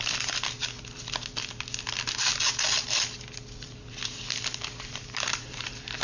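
Paper inner pouch of instant pudding mix being torn open and crinkled by hand, a run of crisp crackles that is loudest about two and a half seconds in. Near the end the pouch is tipped and its powder poured out.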